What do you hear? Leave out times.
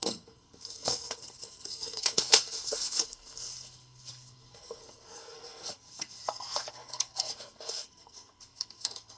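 Hands handling a trading-card box and hard plastic card cases: sharp clicks and taps.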